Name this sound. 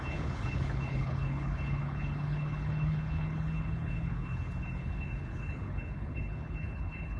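crossing bell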